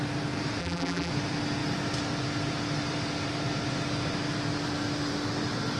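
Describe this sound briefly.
A commercial cold room's 7 HP R22 refrigeration condensing unit running steadily, compressor and fan, freshly charged and pulling the room down toward its 0 °C cut-out.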